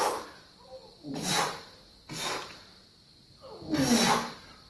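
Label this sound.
breathing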